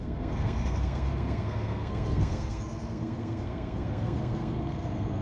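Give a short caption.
Scania CN94UB OmniCity bus heard from inside the saloon while driving: a steady low engine rumble whose pitch rises and falls several times as the bus speeds up and slows.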